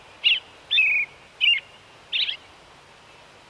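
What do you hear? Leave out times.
Songbirds singing.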